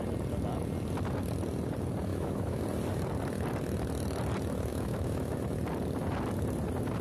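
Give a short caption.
A motorcycle running at road speed: steady wind noise on the microphone, with the engine's drone underneath.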